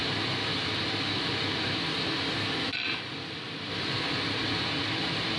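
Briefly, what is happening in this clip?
Steady rushing noise of the forge's fans.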